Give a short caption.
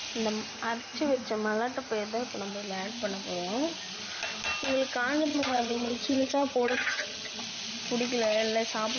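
Diced chow chow (chayote) sizzling in an aluminium kadai while a metal spatula stirs it, scraping and clinking against the pan.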